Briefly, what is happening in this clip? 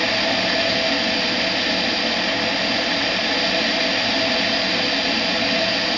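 Tetras ultralight aircraft in steady flight: the engine and propeller running at a constant cruise setting, mixed with wind rushing past the outside-mounted camera.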